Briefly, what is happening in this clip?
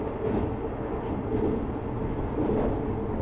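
JR Hokkaido 733 series electric train running steadily, heard from inside the car.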